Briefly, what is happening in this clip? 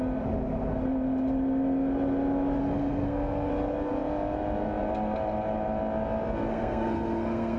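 BMW E30 325i's 2.5-litre straight-six race engine heard from inside the car at racing speed, pulling up through the gears with quick upshifts where the pitch drops sharply.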